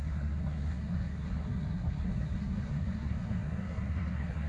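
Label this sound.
excavator engine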